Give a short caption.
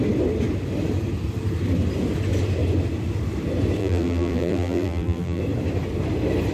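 Diesel express passenger train passing at close range.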